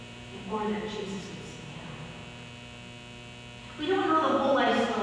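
Steady electrical mains hum under a person's voice, which speaks briefly early on and then louder again near the end.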